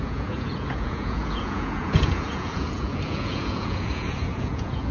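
Street traffic: cars passing on a road in a steady rumble, with one sharp knock about two seconds in.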